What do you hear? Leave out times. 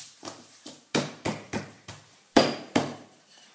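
Hands patting and slapping a ball of risen yeast dough flat on a stone countertop.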